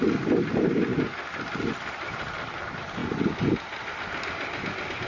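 Kubota single-cylinder diesel walking tractor running under load as it plows. Heavy low rumbling bursts come through in the first second or so and again a little past three seconds in.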